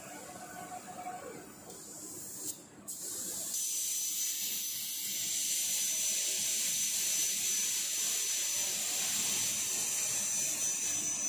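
CNC plasma cutting machine's torch arc-marking a steel plate: a steady, loud hiss of the plasma arc and gas starts about three and a half seconds in, with a thin high whine running through it. This is the marking pass done before the plate is cut.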